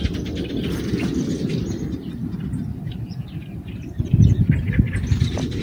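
Small birds chirping here and there over a steady low rumble, with a few dull thumps about four and a half seconds in.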